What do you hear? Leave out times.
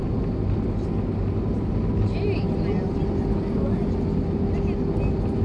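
Steady cabin noise of an Airbus A320 taxiing: a low rumble of engines and wheels on the ground with a steady hum over it.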